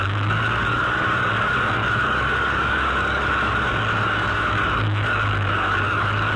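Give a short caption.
Off-road 4x4's engine running at low revs for the whole stretch.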